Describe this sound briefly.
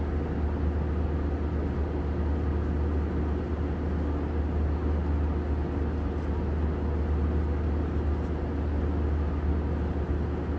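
Jet airliner cabin noise in cruise flight: the engines and rushing air make a loud, steady, deep drone, with a few steady hum tones in it.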